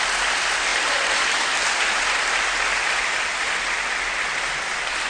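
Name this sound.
audience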